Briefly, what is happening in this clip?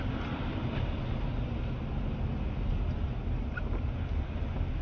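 Steady in-car road noise of a car driving on a wet highway in rain: low engine and tyre rumble with a hiss of spray and a few faint ticks.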